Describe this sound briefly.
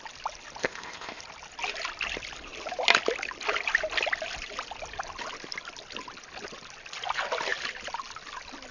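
A fire of dry twigs and grass crackling and popping as a plucked chicken is singed over the flames.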